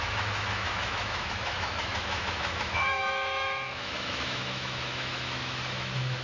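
Tractor engines running steadily, with a single horn blast lasting a little under a second about two and a half seconds in.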